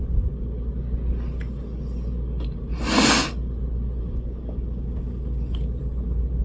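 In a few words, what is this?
breath burst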